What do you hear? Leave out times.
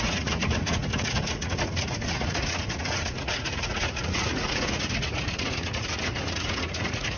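Rain and pea-sized hail hitting a vehicle's roof and windows, heard from inside the cab as a dense, loud, steady patter.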